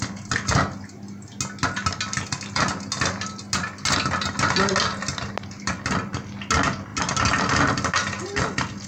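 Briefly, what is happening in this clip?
Popcorn kernels popping in hot oil inside a covered stainless steel pot with a glass lid.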